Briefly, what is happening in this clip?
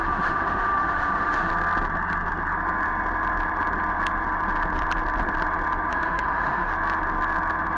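Jawa Pionýr moped's 50 cc two-stroke single running steadily at cruising speed, heard close up from the moped itself, with sharp ticks now and then.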